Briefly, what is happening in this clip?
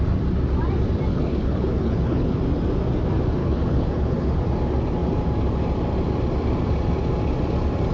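Diesel engine of a 2008 New Flyer transit bus heard from inside the bus: a steady low rumble at idle.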